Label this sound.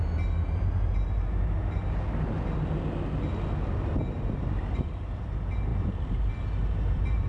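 diesel locomotive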